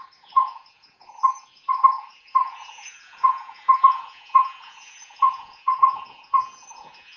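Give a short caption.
Collared owlet hooting: short mellow whistled notes at one pitch, in quick pairs and small groups repeated without a break. A steady high insect trill and the chirps of other birds run behind.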